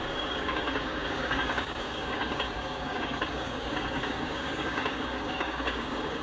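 Freight train of loaded tank cars rolling steadily past: continuous wheel-on-rail noise with scattered clicks from the wheels.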